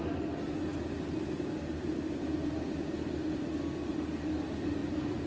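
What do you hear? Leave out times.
A loud, steady mechanical drone with a strong low hum that runs unbroken, with voices faint beneath it.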